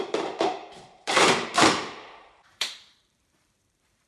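Plastic sport-stacking cups clattering in quick succession as they are stacked and downstacked at speed, with two louder clatters about one and a half seconds in and a single sharp click near three seconds, after which the sound stops.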